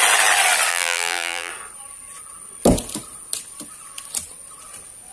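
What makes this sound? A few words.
chainsaw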